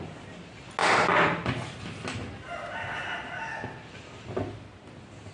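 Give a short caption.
A long animal call in the background.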